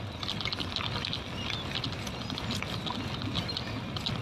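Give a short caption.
Bicycle rolling along a sealed path: a steady low tyre-on-asphalt rumble with many small scattered clicks and rattles.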